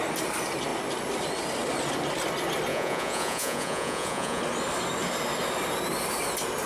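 Amtrak Cascades Talgo passenger coaches rolling slowly past on the rails: a steady rumble broken by a few sharp wheel clicks over rail joints, with a faint high wheel squeal near the end.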